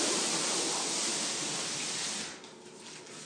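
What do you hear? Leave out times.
Large cardboard carton sliding across a hardwood floor.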